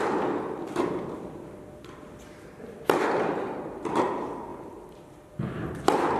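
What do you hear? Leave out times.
Tennis balls struck by rackets and bouncing on the court, echoing in a large indoor tennis hall.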